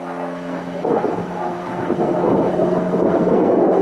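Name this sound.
airplane engine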